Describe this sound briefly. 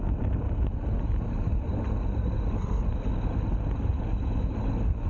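RC car heard from a camera mounted on it: a steady rumble of its motor and knobby tyres running over grass and leaves.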